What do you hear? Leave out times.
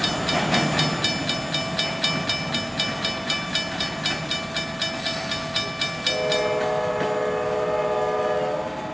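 Freight train's covered hopper cars rolling past.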